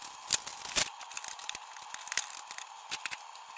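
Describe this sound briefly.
Small plastic Cobi building bricks clicking and clattering as they are sorted on a tabletop and snapped together, a dense run of quick irregular clicks, with a steady faint hum underneath.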